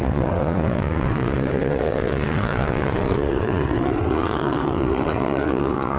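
Jet roar from a USAF Thunderbirds F-16 Fighting Falcon flying overhead: a loud, steady rush with a tone that slowly rises as the jet passes.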